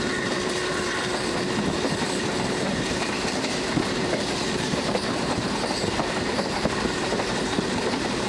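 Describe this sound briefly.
Passenger train running at speed, heard from a coach window: a steady rush of wheel and wind noise with wheels clicking over rail joints.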